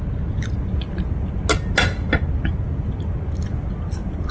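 Close-miked eating: soft chewing, with three sharp clinks of a metal fork against a ceramic plate about two seconds in, the middle one the loudest.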